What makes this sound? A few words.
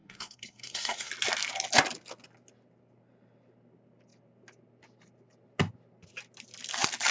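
card pack wrapper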